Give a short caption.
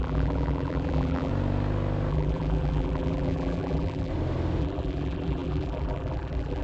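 1967 Triumph Bonneville T120's 650 cc parallel-twin engine running under way, heard from the rider's helmet.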